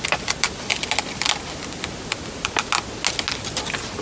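Small scissors snipping through a paper pattern sheet to cut out an appliqué piece: a series of faint, short, irregular snips.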